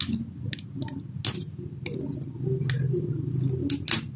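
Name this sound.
tweezers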